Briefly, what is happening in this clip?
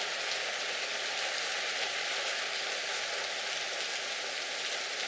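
Heavy downpour falling steadily on paving and parked cars: a dense, even hiss with a fine patter of drops, unchanging throughout.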